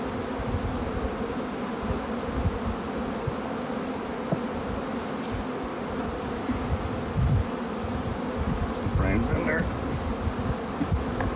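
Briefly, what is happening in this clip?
Honeybees from an opened nuc buzzing in a steady hum, with a few soft knocks as wooden frames are handled.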